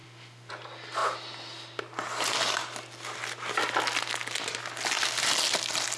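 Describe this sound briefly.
Plastic shrink-wrap crinkling and rustling as a sealed box of Panini Crown Royale hockey cards is unwrapped and opened by hand.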